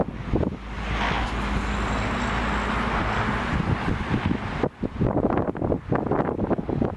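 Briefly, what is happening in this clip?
Twin-engine jet airliner's engines running at climb power as it passes overhead after takeoff.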